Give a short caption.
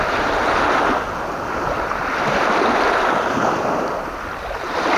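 Strong gusty wind on the microphone with waves lapping at the shore, rising and falling in gusts.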